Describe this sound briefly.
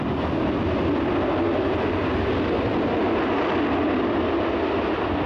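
Jet noise from a McDonnell Douglas MD-88's rear-mounted Pratt & Whitney JT8D turbofans as the airliner rolls out and slows on the runway just after touchdown.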